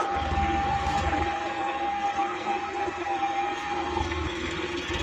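Sonalika DI-50 RX tractor's diesel engine running, with a steady high whine over it that stops about four seconds in.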